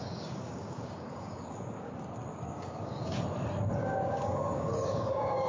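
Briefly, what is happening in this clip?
A group of mantled howler monkeys roaring together.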